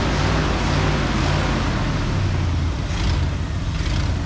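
1987 Ford F150 engine, converted to a carburetor and HEI distributor, running loud and steady. Its spark advance isn't hooked up, which is why it won't rev.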